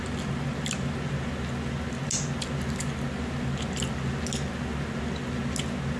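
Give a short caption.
Crab leg shells being cracked and picked apart by hand: small clicks and crackles.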